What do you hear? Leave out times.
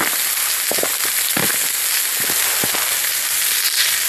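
Bacon and king oyster mushroom slices sizzling steadily in a frying pan.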